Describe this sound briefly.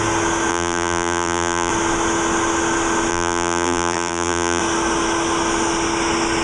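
Steady whirring hum of fractional laser treatment equipment running, a constant low tone under an even hiss, from the machine's fans and the air hose held at the patient's face.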